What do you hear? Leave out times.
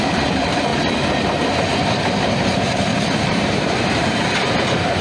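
Freight cars rolling past on the rails: a steady rumble and rattle, with quick groups of clacks as each car's wheel sets cross the rail joints.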